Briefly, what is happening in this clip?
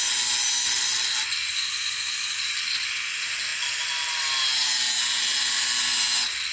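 Electric angle grinder with an abrasive cut-off disc cutting into PVC pipe. A high whine grows louder and harsher each time the disc bites into the plastic.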